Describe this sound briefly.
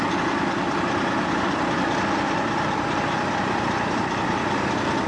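Semi truck's diesel engine idling steadily.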